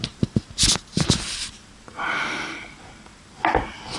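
Precision screwdriver turning a small screw in a 2.5-inch hard drive's metal casing: faint clicks and scrapes of the bit against the screw head, a soft hiss in the middle, and one sharper click about three and a half seconds in.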